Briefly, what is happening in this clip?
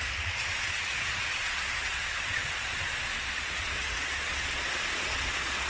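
Märklin H0 model trains running on track laid on a wooden floor: a steady rolling hiss of metal wheels on the rails over a faint low hum.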